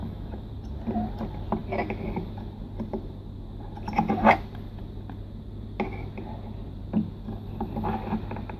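Hard plastic parts of a Mech Fans Toys MF-19 transforming robot figure clicking and scraping as its arms, wings and gun are moved at the joints. The clicks are scattered and irregular, with the loudest cluster about halfway through, over a steady low hum.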